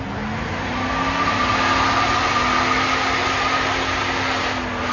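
A truck doing a burnout: the engine is held at high revs while the tires spin and squeal. The revs dip briefly at the start, then climb back and hold steady.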